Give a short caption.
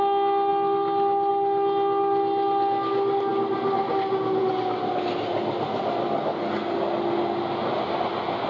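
Express train running through a station at speed.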